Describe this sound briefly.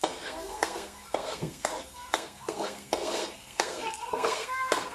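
A metal spatula scraping and tapping against a metal wok in irregular strokes as minced garlic fries in hot oil with a steady sizzle.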